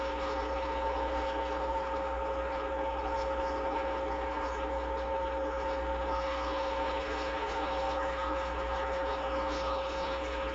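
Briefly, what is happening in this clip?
Steady electrical hum and buzz made of several constant tones, with faint hiss, unchanging throughout.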